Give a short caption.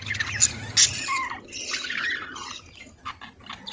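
Several budgerigars chirping, warbling and squawking at once in a busy, overlapping chatter.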